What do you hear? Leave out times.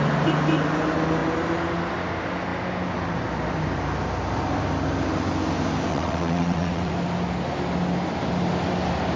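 Vintage buses' engines running as the buses drive slowly past one after another.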